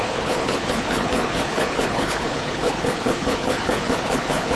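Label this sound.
pencil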